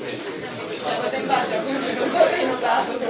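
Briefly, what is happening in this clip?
Many students talking among themselves at once in a lecture hall: a steady babble of overlapping voices.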